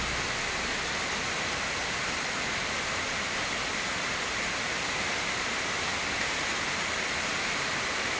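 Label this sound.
rain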